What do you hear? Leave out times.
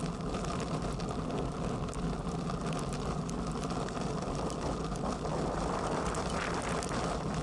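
Bicycle riding through hail: a steady low rumble from the ride with many small, irregular ticks of hailstones striking the handlebar-mounted camera and the bike.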